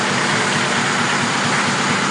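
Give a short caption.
Engine-driven air compressor running steadily with a rapid, even pulsing beat, charging the foghorn's compressed-air storage tanks.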